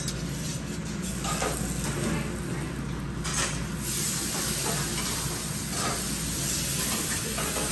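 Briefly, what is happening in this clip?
Food sizzling on a hot cook-to-order grill while it is stirred, with short scrapes and clicks of the cooking utensils, over a steady low hum.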